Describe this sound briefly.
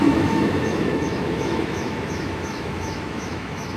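A Trenitalia Jazz electric multiple unit pulling out of the station: a whine of electric motors over rolling wheel noise.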